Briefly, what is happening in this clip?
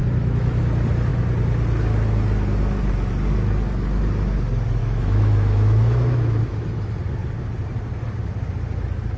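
Bulldozer's diesel engine working under load, its low drone rising and falling in pitch as the throttle changes.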